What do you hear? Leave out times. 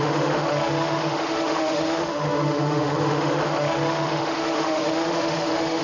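Quadcopter drone's motors and propellers humming steadily and loudly up close, with a slight waver in pitch.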